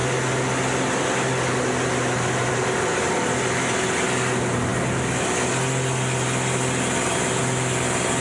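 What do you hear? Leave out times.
Aerobatic monoplane's piston engine and propeller droning steadily, heard from inside the cockpit with a rush of air noise. The drone sags briefly a few times as power changes through the manoeuvres.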